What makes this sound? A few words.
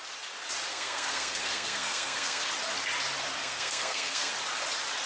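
rain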